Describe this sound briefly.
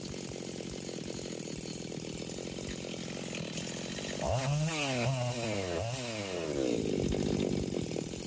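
Husqvarna 385XP two-stroke chainsaw engine running on its first start after a rebuild, being heat-cycled and bench-tuned.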